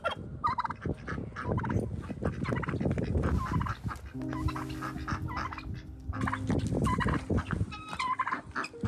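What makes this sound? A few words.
turkey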